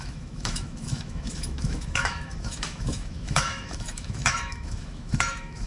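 Hands mixing seasoned fish in a stainless steel bowl, the bowl knocking and ringing briefly about six times, roughly once a second.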